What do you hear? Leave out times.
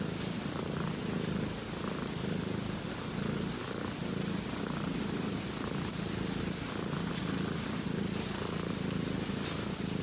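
British Shorthair kitten purring softly and continuously while asleep and being stroked, a low, steady, pulsing purr.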